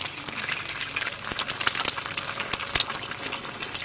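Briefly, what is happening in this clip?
Eggs frying in oil on a hot round griddle pan: a steady sizzle full of sharp pops and crackles.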